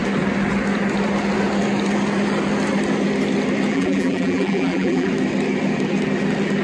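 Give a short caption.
O-gauge model freight cars rolling past on three-rail track: a steady hum and clatter of metal wheels on the rails.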